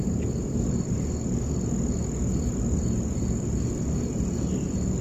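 Insects chirping: a steady high-pitched trill with a quieter chirp repeating at an even pace, over a low steady background rumble.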